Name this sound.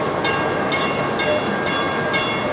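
engine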